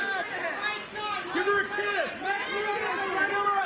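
Several voices talking and calling out over one another, a steady babble of chatter with no single voice clear.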